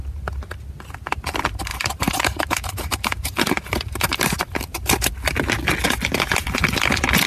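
A plastic foil Lego minifigure blind bag crinkling and crackling in the hands as it is squeezed and opened, in many small irregular crackles from about a second in.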